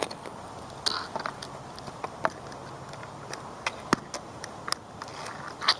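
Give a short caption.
Street hockey sticks and the shot clacking on asphalt: irregular sharp clacks and knocks.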